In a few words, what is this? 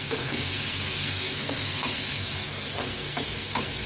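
frying pan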